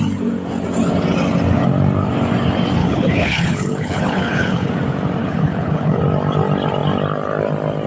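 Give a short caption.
Road traffic: cars and motorcycles driving past on a highway, with a steady engine hum and louder swells as vehicles go by.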